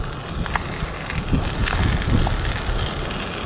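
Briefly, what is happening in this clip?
Salmon fillets sizzling in hot oil in a frying pan, over a steady low rumble, with a few light clicks as a plastic spatula moves and presses the fish against the pan.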